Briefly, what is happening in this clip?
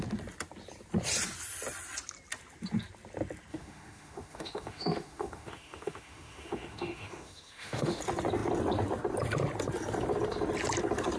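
Small irregular knocks and clicks of gear handled in a fishing kayak.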